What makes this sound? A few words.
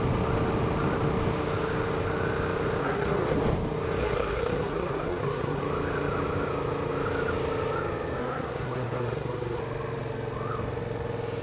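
motorcycle engine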